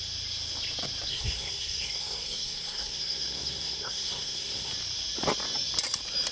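Steady high-pitched chorus of insects, with a few scuffs and knocks near the end.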